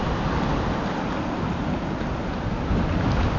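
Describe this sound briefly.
Ocean surf breaking steadily on a sandy beach, with wind buffeting the microphone.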